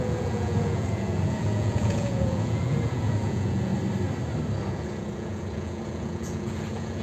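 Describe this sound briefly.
Volvo B9TL double-decker bus's diesel engine heard from inside the cabin. It idles.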